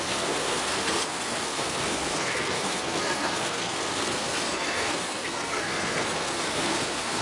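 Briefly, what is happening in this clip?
Steady rain, an even hiss of falling drops.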